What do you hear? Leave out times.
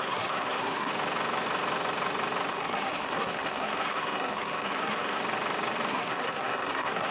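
Rat rod's Cummins diesel engine idling steadily.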